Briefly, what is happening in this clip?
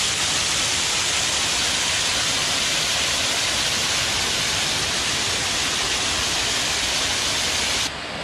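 Small waterfall rushing and splashing over rocks, heard close up as a steady, loud rush of water.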